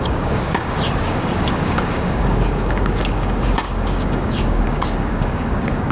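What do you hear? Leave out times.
Tennis balls struck by rackets in a baseline rally.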